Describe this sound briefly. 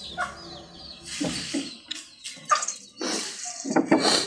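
Hilsa fish curry bubbling and spitting as it simmers in a wok, in irregular crackling bursts.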